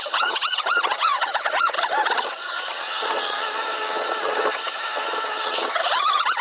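Poulan Pro PR5020 50cc two-stroke chainsaw limbing a felled tree: quick repeated throttle blips at first, held at a steady high speed through a cut for about three seconds in the middle, then blipped again near the end.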